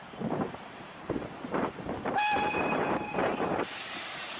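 15-inch gauge steam locomotive sounding its whistle once, a single steady note about a second and a half long starting a little over two seconds in. It is followed by a loud hiss of escaping steam as the engine starts away.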